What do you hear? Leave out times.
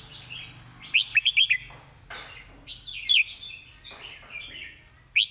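Red-whiskered bulbul singing.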